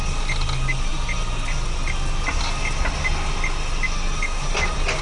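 Steady car-cabin road and engine noise with a faint high tick repeating about three to four times a second. A sudden loud knock comes right at the very end.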